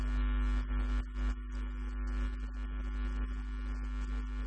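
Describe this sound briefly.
Loud, steady electrical mains hum: a deep drone with several steady higher tones stacked above it, running unbroken.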